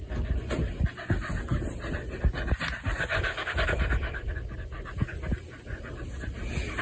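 A dog panting softly close to the microphone, with a few light ticks in between.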